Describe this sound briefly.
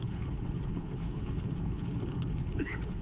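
Steady low rumble of a car driving on a wet road, heard from inside the cabin: engine and tyre noise with no break.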